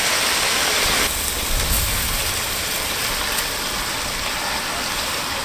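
Hot fat sizzling in a cast-iron kazan, a steady frying hiss as fried lamb is lifted out and sliced onions go into the oil; the hiss drops a little about a second in.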